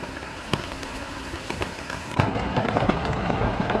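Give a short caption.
Steady rain, heard from inside a tent, with scattered sharp drop ticks.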